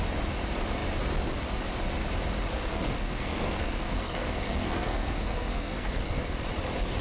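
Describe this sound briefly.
Off-road motorcycle engine running steadily under way on a rough dirt track, over a heavy, constant rumble of wind and ground noise.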